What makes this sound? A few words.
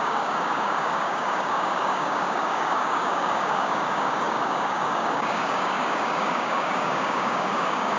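ocean waves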